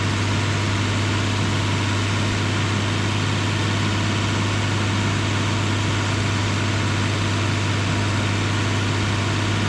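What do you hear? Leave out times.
Nissan Frontier pickup's engine running steadily with a strong low hum, while trapped air is bled from its cooling system through a funnel on the radiator fill; the air in the system is what kept the heater from blowing hot.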